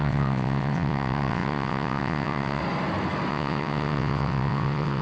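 Truck engine running steadily with a low, even drone. A few faint short high notes come and go over it.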